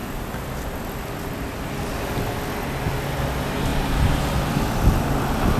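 Street traffic: a motor vehicle's engine hum grows louder over the last few seconds as it comes closer, with gusts of wind rumbling on the microphone near the end.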